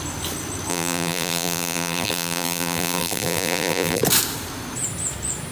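Sharp clicks and knocks from handling a clear plastic insect box, in two clusters about three seconds in and again a second later. Under them runs a faint, high, steady insect trill, and a few quick high chirps come near the end.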